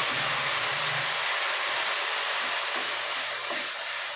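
Onions frying in hot oil with a splash of water in a pan, sizzling and bubbling as a spatula stirs them. The water was added to keep the browned onions from burning. The sizzle dies down steadily.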